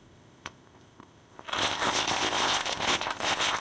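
Small plastic zip bag of pearl beads crinkling as it is handled, starting a little before halfway through after an almost silent start.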